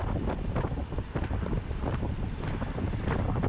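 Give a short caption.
Wind buffeting the microphone of a camera riding on a road bike at speed in a bunch of cyclists, a steady loud rumble with scattered knocks and rattles from the road.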